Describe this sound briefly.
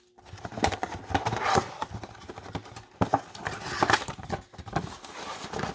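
Plastic shrink-wrap being torn and crinkled off a cardboard trading-card box.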